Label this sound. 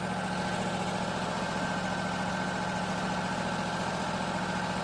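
sawmill engine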